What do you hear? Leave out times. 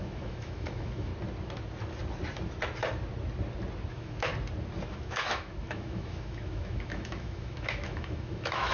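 Scattered sharp clicks and knocks from handling a battery-powered Nerf Rapidstrike blaster.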